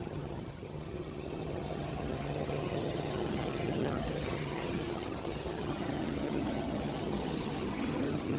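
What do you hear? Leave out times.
Aircraft engines running steadily.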